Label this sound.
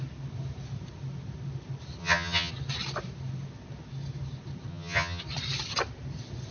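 book pages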